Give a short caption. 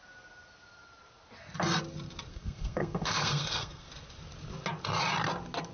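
A cloth towel rubbed hard over the rough, rusty steel of a wood stove.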